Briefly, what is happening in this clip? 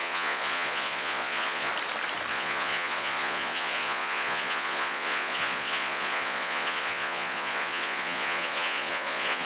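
Audience applauding in a steady, unbroken round of clapping.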